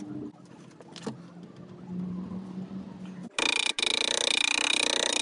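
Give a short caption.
Steel sheet and square tubing being handled and clamped at a metalworking bench: scattered metal clanks and knocks.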